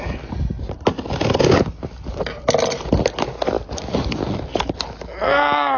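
A small cardboard package being handled and opened: scraping, crinkling and a string of knocks. Near the end, a short hum-like vocal sound that rises and falls in pitch.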